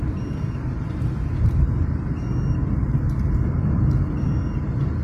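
Car moving along a wet road, heard from inside the cabin: a steady low rumble of engine and tyres. A faint short beep repeats about every two seconds.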